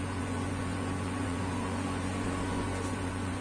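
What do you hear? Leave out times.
Steady hum of an electric fan running, a low even drone with a light hiss over it.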